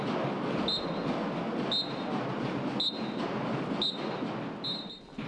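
A whistle blown in short, sharp blasts about once a second, marking the marching step, over a steady outdoor din.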